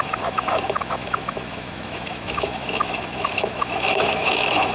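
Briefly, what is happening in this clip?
Caged decoy red-legged partridge (reclamo) calling: a run of short, quick clicking notes.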